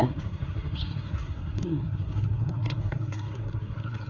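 An engine running steadily at idle, a low even throb that carries on throughout. A woman's voice trails off just at the start.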